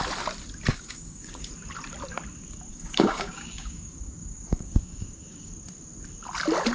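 Hooked fish splashing at the water's surface as it fights the line: a longer splash near the start, a short one about three seconds in and another near the end. A steady high insect drone runs underneath.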